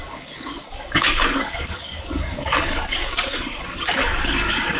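Computer mouse clicking, a few scattered short clicks at irregular intervals over faint background hiss.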